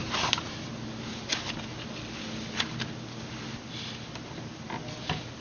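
Cloud slime being stretched and folded by hand, giving faint, scattered soft crackles and a few small clicks over a faint low hum.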